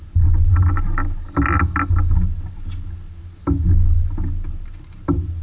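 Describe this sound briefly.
Small boat at sea: a fluctuating low rumble with water splashing against the hull in several bursts.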